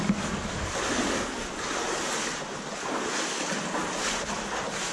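Shallow underground river water rushing and sloshing, with irregular splashes from someone wading through it.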